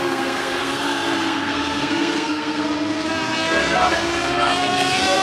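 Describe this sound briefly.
Dirt-track race car engines running hard as a pack laps the oval.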